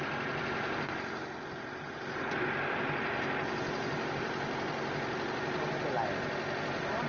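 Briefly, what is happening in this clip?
Engine idling steadily, heard close up in the engine bay with the radiator filler neck open. The check is for coolant being pushed out, which the mechanics link to a leaking cylinder head.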